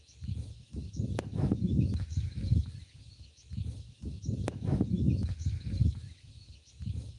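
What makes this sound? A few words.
footsteps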